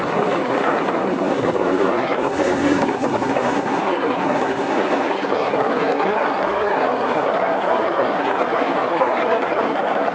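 Small open boat under way at speed: wind buffeting the microphone over the steady drone of its outboard motor and the rush of water along the hull. A steady engine note stands out from about one and a half to four and a half seconds in.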